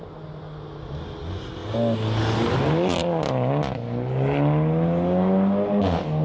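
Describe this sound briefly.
Volkswagen Golf R Mk7's turbocharged 2.0-litre four-cylinder on an aftermarket performance exhaust, accelerating hard through the gears. The pitch climbs through each gear and drops at each upshift, with sharp cracks from the exhaust at several of the shifts.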